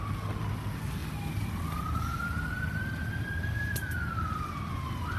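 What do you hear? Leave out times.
Ambulance siren on a slow wail, its pitch falling, rising and falling again, over the hum and hiss of traffic on a wet road.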